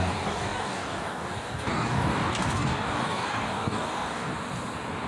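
Steady road-traffic noise with wind buffeting the microphone.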